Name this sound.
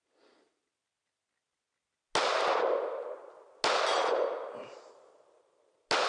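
pistol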